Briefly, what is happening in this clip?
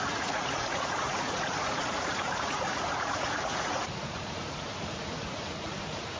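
A small rocky forest stream splashing over stones in a steady rush.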